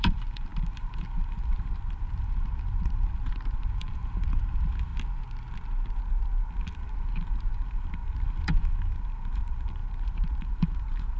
Siaudiniai, Lithuania, contact with tiny ice
lost hope for winter...but there were minus 1-2 degrees C last night, so it formed tiny ices on small rivers. contact microphone on the ice.